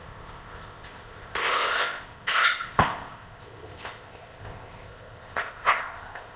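Ceramic tiles scraping and rubbing against tiles as they are slid and set on a tiled floor: two longer rasping scrapes, a sharp click just after, and two shorter scrapes near the end.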